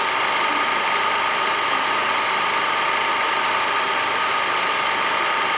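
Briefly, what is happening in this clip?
Film projector running: a steady mechanical whirr with a constant high whine and a faint rapid clatter from the film transport.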